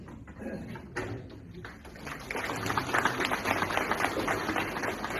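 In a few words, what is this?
applause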